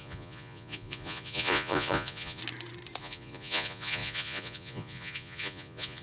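The wrapper of a football card pack being torn open and crinkled in a run of sharp crackles, loudest about two seconds in and again near four seconds.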